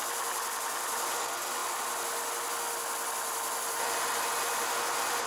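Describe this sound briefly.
Tabletop belt sander running steadily while the leading edge of a 5-ply plywood rocket fin is pressed against the moving belt to sand in a bevel. The sound changes abruptly a few times.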